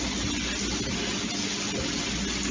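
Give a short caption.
Onions frying in hot oil in a pan: a steady, quiet sizzle.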